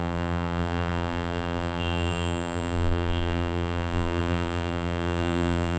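Steady road traffic noise of cars in a busy city street, with a brief faint high tone about two seconds in.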